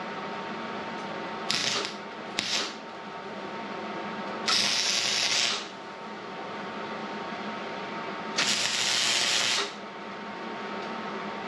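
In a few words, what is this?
welder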